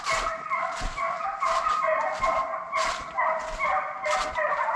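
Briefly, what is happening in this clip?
Hunting hounds baying, several voices overlapping in long drawn-out bawls.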